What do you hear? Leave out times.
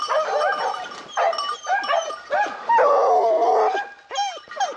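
Hunting hounds baying without a break, many short overlapping yelps and bays.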